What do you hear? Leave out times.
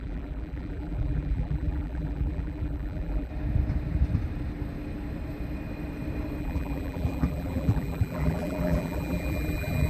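Nordbahn Stadler FLIRT electric multiple unit approaching and running past close by, its electric drive whining in a few steady tones that grow louder as it nears, over a low rumble of wheels on rails.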